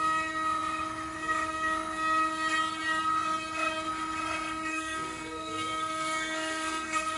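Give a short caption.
Multi-spindle 4-axis CNC wood router running, its spindles whining at a steady pitch while the cutters carve solid wood blanks, with the rough, uneven noise of the cutting underneath that swells and eases.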